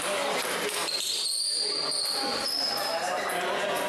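A few sharp clicks of a table tennis ball on bat and table, in a large echoing hall full of chatter, with a drawn-out high squeak about a second in.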